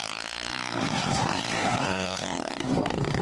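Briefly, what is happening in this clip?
Formula Student race car engine revving hard and easing off again and again as the car is driven around the cones.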